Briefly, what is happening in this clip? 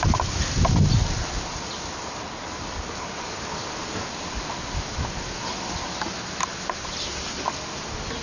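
Steady outdoor background hiss.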